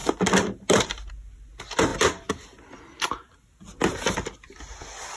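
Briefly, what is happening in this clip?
Plastic VHS clamshell case and cassette handled and set down on a wooden shelf: a string of sharp, irregularly spaced clacks and knocks.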